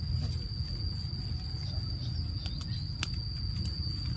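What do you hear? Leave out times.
A steady, high, single-pitch insect drone, like a cricket or cicada, over a faint outdoor background.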